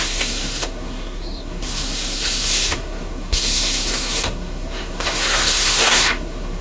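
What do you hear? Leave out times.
Shellac polishing pad (a cloth-wrapped wad) rubbed over a wooden surface in French polishing.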